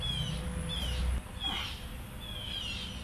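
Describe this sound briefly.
Birds chirping over and over, short falling chirps in quick runs, with a few light knocks.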